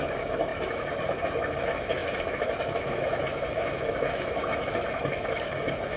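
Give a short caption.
Steady background rumble and hiss with no distinct events, broken only by a few brief faint ticks.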